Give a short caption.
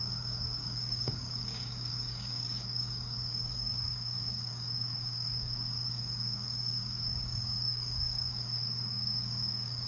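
A steady, high-pitched chirring of crickets over a low hum.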